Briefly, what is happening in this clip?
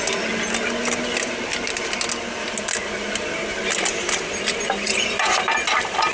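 Chicken feet cooking in a stainless steel pot.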